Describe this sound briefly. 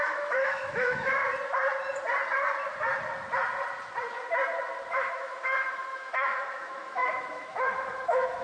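Russian hounds giving tongue on a hare's trail.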